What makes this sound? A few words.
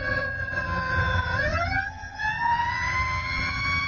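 fire engine siren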